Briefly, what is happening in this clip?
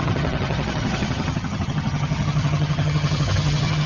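Boeing CH-47 Chinook twin-turbine, tandem-rotor helicopter running at a hover and in flight while carrying an underslung Humvee: steady fast rotor beat over turbine noise.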